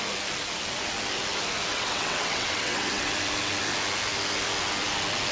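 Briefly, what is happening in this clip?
Ultrasonic cleaning tank running: a loud, steady hiss with a low hum underneath, from cavitation in the cleaning liquid.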